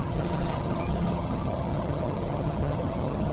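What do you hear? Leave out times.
Rheinbahn Stadtbahn light-rail car running through a tunnel, heard from inside the cab: a continuous rumble of wheels on rail with a thin steady whine above it.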